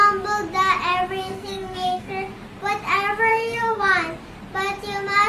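A young girl singing in a series of phrases with long held notes and short pauses between them.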